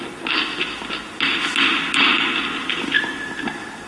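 Amplified electric guitar laid flat on a table, its strings struck and scraped with small sticks near the bridge: a run of sharp metallic taps that ring on, the loudest in the middle, then a brief high steady tone a little after three seconds.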